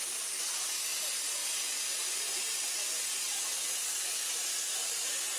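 Steam hissing steadily from the LMS Jubilee class 4-6-0 steam locomotive 45596 Bahamas, a constant high hiss of escaping steam.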